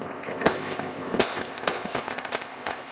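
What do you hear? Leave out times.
Many fireworks and firecrackers going off at once, a dense and unbroken barrage of bangs, pops and crackles with no pause.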